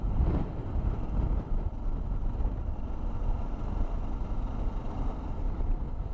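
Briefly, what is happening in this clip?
Motorcycle being ridden at low speed on a rough road, its engine running under a steady rumble of wind on the microphone.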